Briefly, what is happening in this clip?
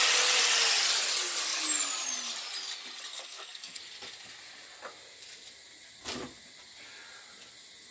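Handheld electric angle grinder running against a metal pressure-washer nozzle tip held in a vise, grinding it down with a steady high whine.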